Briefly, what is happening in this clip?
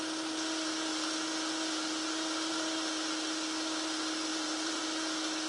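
Mr. Coffee frappe maker's built-in blender (model BVMC-FCM-2T) running its automatic blend cycle, crushing ice with coffee and milk.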